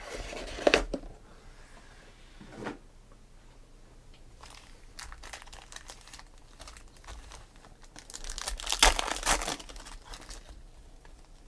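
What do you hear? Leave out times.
Foil wrappers of Panini Select football card packs crinkling and tearing as the packs are ripped open by hand.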